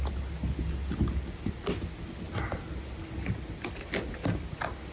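Phone handling noise: soft scattered clicks and taps, with a low rumble for about the first second and a half.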